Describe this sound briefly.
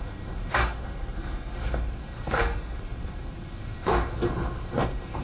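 Knocks and clatter of cookware as toast slices are placed in a speckled granite-coated pan on a camping gas stove and its matching lid is set on top: about five separate clacks.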